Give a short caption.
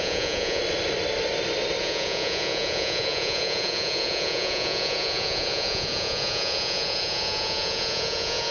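JetCat P80 Kerostart model jet turbine starting up on kerosene.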